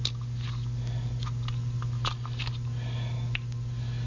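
Small, sharp plastic clicks and handling noises as the rotary selector switch of a Petzl e+LITE headlamp is turned to switch its LEDs on, scattered irregularly over a steady low hum.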